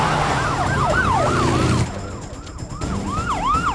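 Several police car sirens wailing together in quick, overlapping up-and-down sweeps over a low rumble. They drop away briefly about halfway through, then come back.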